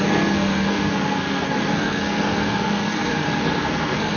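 Hydraulic excavator's diesel engine running steadily, a constant drone with a steady hum.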